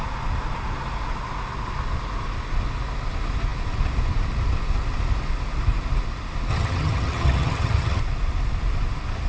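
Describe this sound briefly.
Kawasaki W800's air-cooled parallel-twin engine running steadily at cruising speed, heard as a low rumble mixed with wind noise on a chest-mounted action camera's microphone.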